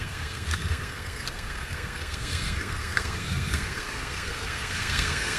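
Rushing river rapids and kayak paddle splashes, with wind rumbling on the microphone. The water grows louder near the end as the kayak runs into standing waves.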